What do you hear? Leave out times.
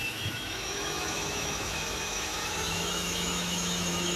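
Small electric motors and rotors of two toy RC helicopters whining steadily, the pitch stepping up and falling back several times as the throttle changes.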